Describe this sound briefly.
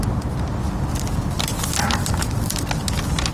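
A paper envelope being handled and opened.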